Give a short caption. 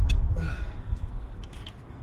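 Spanners working the mounting bolts of a Land Rover panhard arm: a ratchet spanner clicking and metal tools clinking and scraping as the bolts are run in and tightened.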